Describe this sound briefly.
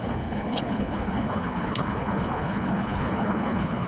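Steady street traffic noise from cars driving past.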